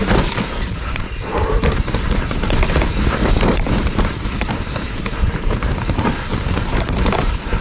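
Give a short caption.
Mountain bike descending a dirt forest singletrack at speed.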